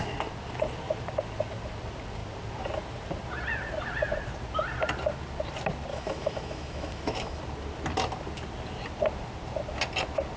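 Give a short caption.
Scattered sharp clicks and metal knocks of parts and tools being handled in a car's engine bay while an external wastegate is worked into place, with runs of small ticks and a few faint chirps in between.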